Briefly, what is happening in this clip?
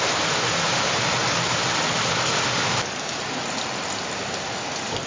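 Heavy rain falling in a dense, steady hiss.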